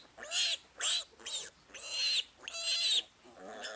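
Male piglet squealing in distress while held on its back and castrated: loud, high-pitched squeals, about six in quick succession, each under half a second long.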